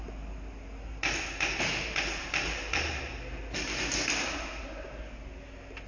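Paintball marker firing in a rapid string of about nine sharp shots, roughly three a second. The shots start about a second in, pause briefly, and stop a little before halfway through, over steady background hum.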